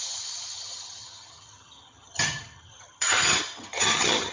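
Steam hissing out of a pressure cooker as its pressure is released, fading away over about two seconds. Then several sharp metal clanks as the aluminium cooker is handled.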